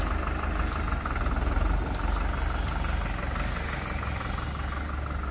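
Farmtrac 6055 tractor's diesel engine running steadily at low revs, a low hum with a fast, even rhythm over it.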